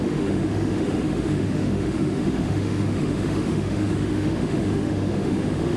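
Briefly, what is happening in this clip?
The four Wright R-1820 Cyclone nine-cylinder radial engines of a B-17G bomber droning steadily on final approach to landing, heard inside the cockpit with a strong low hum and even loudness throughout.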